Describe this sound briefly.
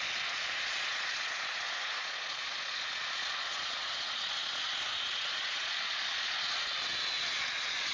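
A huge roll of bubble wrap rolled along the road as a bicycle's front wheel, its bubbles bursting so fast that the pops merge into one loud, steady crackle.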